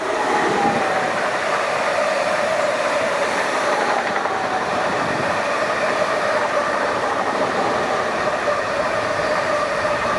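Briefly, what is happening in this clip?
BRB Stadler FLIRT electric multiple unit passing at speed: wheels running on the rails with a steady whine from the train.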